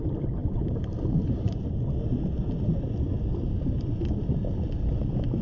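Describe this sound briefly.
Underwater ambience: a steady low rumble of moving water.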